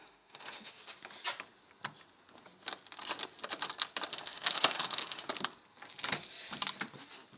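A bunch of keys rattling and clicking in irregular bursts. The sound is sparse at first and grows busy from about two and a half seconds in until near the end.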